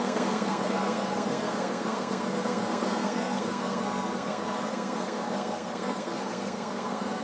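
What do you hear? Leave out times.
Snare drum played with a press roll (buzz roll): both sticks pressed into the head so each stroke buzzes into many bounces, merging into one smooth, continuous roll.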